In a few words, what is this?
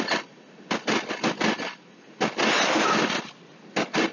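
freight train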